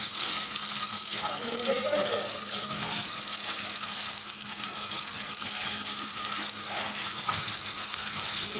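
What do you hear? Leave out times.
Stick (shielded metal arc) welding arc crackling and sputtering steadily as the electrode burns down along the weld, throwing sparks.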